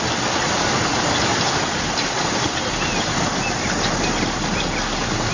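Steady rush of flowing stream water, with a few faint short high chirps about halfway through.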